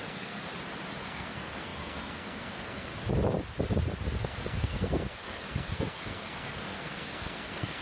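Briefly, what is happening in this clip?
Heavy hurricane rain pouring down steadily.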